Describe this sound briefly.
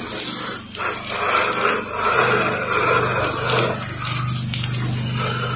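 Pressure washer spraying a tight stream of chlorine wash mix from an X-Jet nozzle up onto a vinyl-sided house's gutter line: a continuous hiss of the jet and its splash against the gutter, over a steady low hum from the machine.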